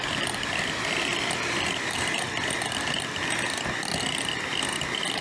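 Electric hand mixer running steadily, its twin beaters whipping softened cream cheese in a glass bowl, with a steady motor whine and occasional clicks.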